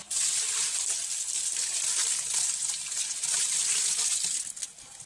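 Crushed black grapes and their juice pouring from a bucket into a large metal pot: a steady wet splashing broken by irregular splats as clumps of mash land.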